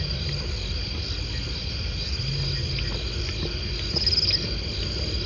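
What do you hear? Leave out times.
Steady night chorus of insects, several trilling at different high pitches at once, with a few brief louder swells from one of them.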